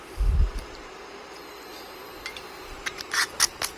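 Kitchen handling noise at a cooktop: a single low thump about half a second in, then faint rubbing and a few short clicks near the end, over a faint steady hum.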